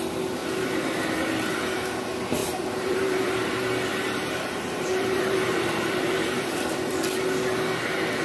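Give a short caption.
Upright vacuum cleaner running steadily on carpet, a constant motor hum and air rush, with a few brief sharp clicks as debris is sucked up.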